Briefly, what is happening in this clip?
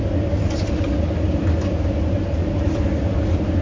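Steady engine drone, low and unchanging, with a constant hum and no revving.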